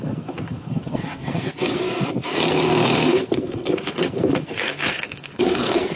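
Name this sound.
drill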